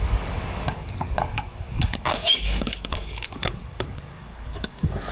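Handling noise: irregular light clicks and knocks, the loudest about two seconds in.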